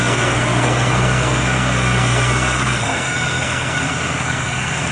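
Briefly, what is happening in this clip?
Backhoe loader's diesel engine running under load as the front loader bucket is raised.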